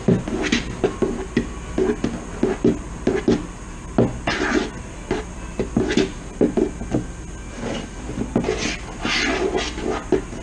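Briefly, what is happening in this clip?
A spoon stirring a thick glue and shaving-cream slime mixture in a plastic bowl: irregular scrapes and knocks of the spoon against the bowl.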